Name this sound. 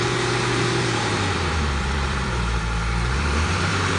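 forestry machine engine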